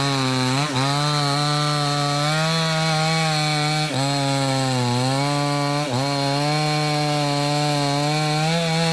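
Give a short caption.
New West 628 two-stroke chainsaw with a 24-inch bar running at high revs while cutting into the base of a thick sengon trunk.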